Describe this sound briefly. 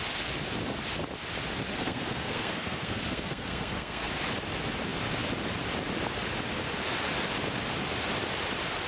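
Stormy ocean surf breaking and washing onto the shore in a continuous wash of noise.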